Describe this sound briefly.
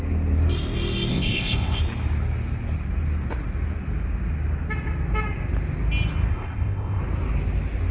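Road traffic with vehicle horns honking.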